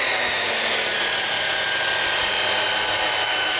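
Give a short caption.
DeWalt circular saw fitted with a 2.2 kW Bosch angle-grinder motor, running under a varying load.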